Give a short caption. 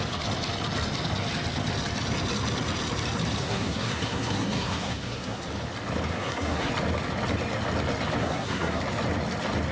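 Belt-driven milling machine running off line shafting, its gear cutter cutting teeth in a gear blank: a steady mechanical clatter and rumble.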